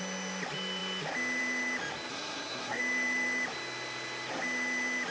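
Tevo Tarantula Pro 3D printer's stepper motors whining as the print head lays down the first layer, with its part-cooling fans still off. It is a string of steady tones that change pitch with each move: short moves under half a second for about two seconds, then longer moves of about a second each.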